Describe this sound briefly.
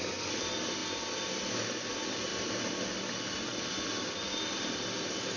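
DeWalt cordless drill with a 3/16-inch masonry bit boring into a cinder block wall, running steadily and loudly.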